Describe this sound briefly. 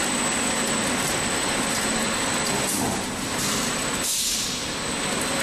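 Continuous mesh-belt fryer line running.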